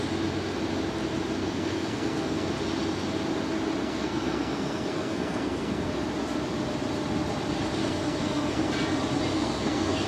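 Union Pacific diesel locomotives at the head of a loaded coal train approaching, a steady engine drone growing slightly louder near the end, under an even hiss.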